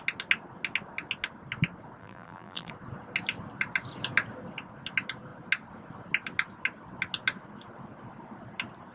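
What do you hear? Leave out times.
Dark-eyed juncos and other small birds pecking at a seed cake and scattered seed on the snowy ground.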